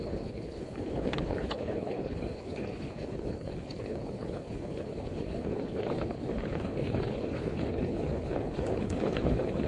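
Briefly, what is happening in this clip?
Mountain bike riding fast down a dirt single-track, heard from a helmet-mounted camera: a steady rumble of tyres on the dirt mixed with wind on the microphone, with scattered clicks and rattles from the bike over bumps.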